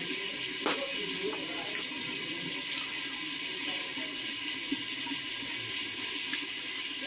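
A pot simmering over a wood fire: a steady low bubbling hiss. A sharp click about half a second in and a smaller one about four and a half seconds in.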